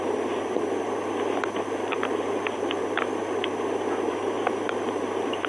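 Steady hiss and low hum inside a parked police cruiser with the engine idling, broken by a few short, sharp clicks.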